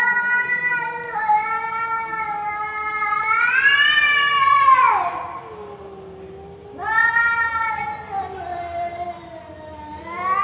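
Two domestic cats caterwauling at each other in a face-off before a fight: long, wavering threat yowls, the first rising in pitch and growing louder before breaking off about four and a half seconds in, then fresh yowls about six and a half seconds in and near the end, with a lower drawn-out moan beneath.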